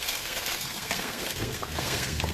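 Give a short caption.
Dry twigs and brushwood crackling and rustling in a clay tandoor as they are fed onto glowing embers, with frequent sharp snaps.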